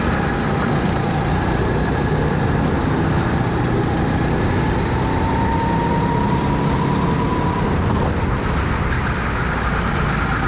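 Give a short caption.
Racing go-kart engine running hard on track, its pitch rising and falling as the kart speeds up on straights and slows for corners, with wind rushing over the onboard microphone.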